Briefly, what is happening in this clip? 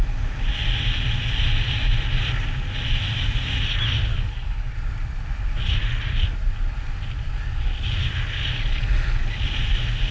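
Wind rushing over the microphone while skiing downhill, with the hiss and scrape of skis on packed snow that comes and goes as the skier turns.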